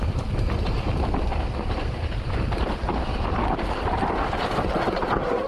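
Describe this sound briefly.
Wind buffeting the microphone of a camera on a mountain bike descending fast.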